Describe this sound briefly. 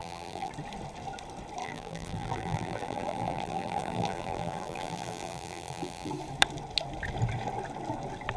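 Underwater, a scuba diver breathes through a regulator, heard through the camera housing.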